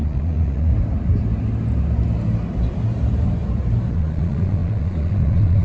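Steady low rumble of street traffic on a city boulevard, with no distinct single event.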